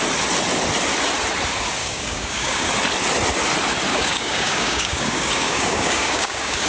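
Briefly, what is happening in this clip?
Loud, steady rushing wind buffeting the microphone, with a deep rumble underneath.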